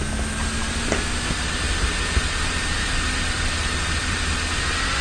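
Steady hiss with a faint low hum: background noise of the recording, with no distinct events.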